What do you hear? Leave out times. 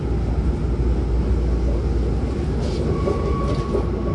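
Hankyu 9000-series electric train running, heard from inside the passenger car: a steady low rumble of the wheels on the rails with scattered clicks from the track.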